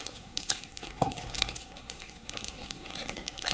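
Small plastic packets of In-N-Out spread crinkling as they are handled and squeezed onto burgers, with scattered light clicks and taps.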